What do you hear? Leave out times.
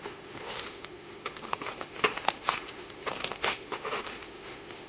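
Hands squeezing and stretching thick white slime, making faint, irregular sticky clicks and crackles as it folds and pulls apart.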